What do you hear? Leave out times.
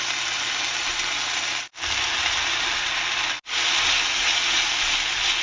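Chicken breast, onion and mushrooms sizzling steadily as they are stir-fried and stirred with a spatula in a nonstick pan.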